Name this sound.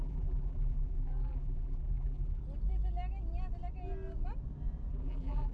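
car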